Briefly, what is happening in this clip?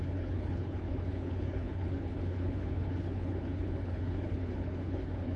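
Steady low hum with an even background hiss: room tone, with no distinct sound events.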